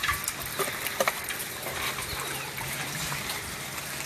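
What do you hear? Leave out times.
A faint, steady low engine hum with scattered small clicks and short chirps.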